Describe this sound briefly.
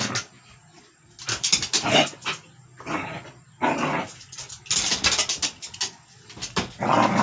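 Two dogs growling in short irregular bursts while playing rough.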